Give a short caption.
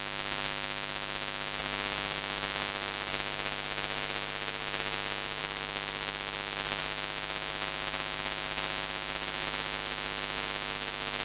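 Steady electrical mains buzz with hiss: a stack of unchanging tones that never varies, typical of hum picked up on the audio feed.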